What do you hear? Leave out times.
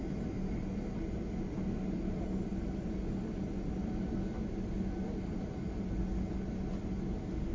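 Steady cabin noise of a jet airliner with its engines running while taxiing: an even drone with a low hum throughout.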